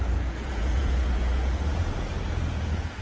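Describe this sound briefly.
Street traffic.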